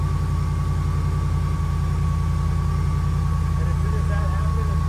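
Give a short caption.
Ford E-Series van engine idling with the hood up, with a steady high-pitched whine over the deep engine note: the whining noise being listened for.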